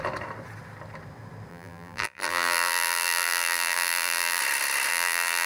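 Ryobi PSBID01 brushless compact impact driver hammering steadily on a truck lug nut torqued to 100 ft-lb, driving a half-inch socket through a quarter-inch hex adapter, for about four seconds. The tool struggles at that torque but breaks the nut free. A few faint clicks come before it starts.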